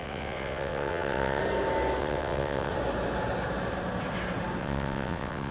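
Diesel tractor engines running steadily at idle, with no revving.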